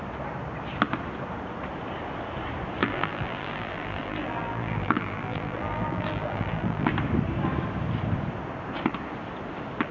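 Tennis ball striking and bouncing on the concrete of an underpass: a handful of sharp knocks several seconds apart, over a steady background noise.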